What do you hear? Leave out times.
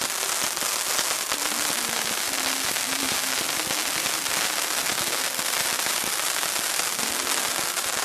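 Firework ground fountains firing: a dense, steady crackling hiss that starts suddenly and keeps going.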